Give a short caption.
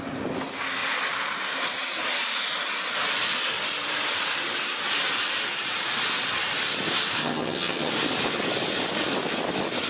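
McHale Fusion baler-wrapper running steadily, a drone with a held pitch.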